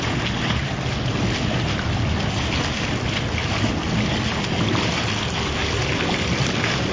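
Pool water splashing and churning steadily as a man and a large dog wrestle in it, with wind buffeting the microphone.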